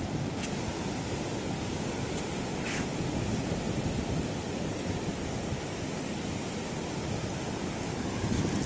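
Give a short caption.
Ocean surf washing steadily onto a sandy beach, with wind buffeting the microphone in low gusts.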